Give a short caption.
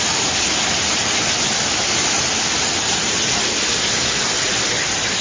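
Water fountain jet falling into a pool: a steady rushing splash with no breaks.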